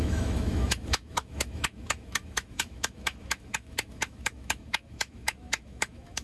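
One person clapping alone at a steady pace of about four claps a second, applauding an airliner's landing. A loud low rumble from the A380 cabin drops away about a second in, just as the clapping starts.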